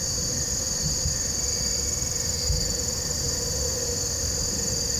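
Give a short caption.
A steady, high-pitched chorus of insects such as crickets, with a low rumble and a few short dull thumps.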